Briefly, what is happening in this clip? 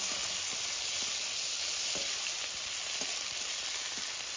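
Chopped tomatoes frying in hot oil in a metal kadai, a steady sizzling hiss, with a few light clicks of a spatula stirring them.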